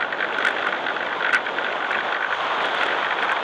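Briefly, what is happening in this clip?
Motor and propeller of an FPV model plane in flight, heard through the onboard camera's microphone: a steady high whine over a constant rush of wind, with small swells in loudness.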